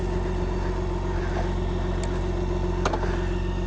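BMW K1600B's inline-six engine idling steadily, with two sharp clicks about two and three seconds in.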